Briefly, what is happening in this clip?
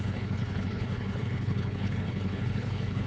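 Boat outboard motor running steadily at slow speed, an even low hum.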